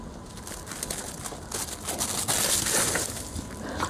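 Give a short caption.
A chow chow puppy rolling and wriggling on its back in snow.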